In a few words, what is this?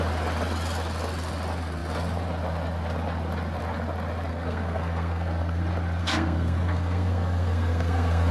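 skid steer engine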